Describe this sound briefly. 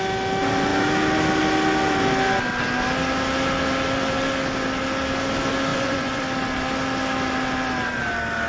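Electric pusher motor and propeller of a Bix3 RC plane whining, picked up by an onboard camera; its pitch drops and rises several times as the throttle is changed, over a rush of wind noise.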